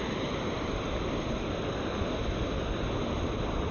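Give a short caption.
Surf washing in the shallows with steady wind buffeting the microphone.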